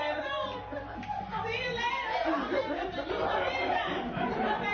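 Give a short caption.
Several people talking at once: overlapping, indistinct chatter.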